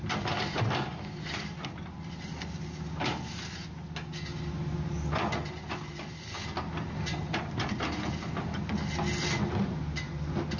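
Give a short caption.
Hitachi hydraulic excavator's diesel engine running steadily under working load.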